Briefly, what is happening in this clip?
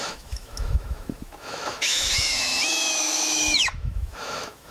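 Ryobi cordless drill driving screws into cedar boards: three spells of steady motor whine.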